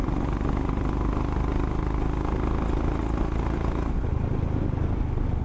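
Motorcycle engine running steadily on the move, with a hiss over it that drops away about three and a half seconds in.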